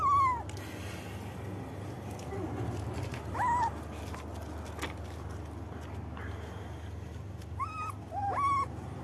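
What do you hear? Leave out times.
Young puppies whining: short, high-pitched cries that rise and fall, coming in small clusters of two or three.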